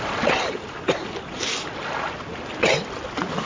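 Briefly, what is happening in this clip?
Sea water lapping and sloshing.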